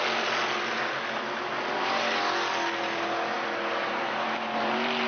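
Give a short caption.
Dirt-track race cars running at racing speed around the oval, their engines rising and falling in pitch. The engine noise swells and fades several times as cars go by.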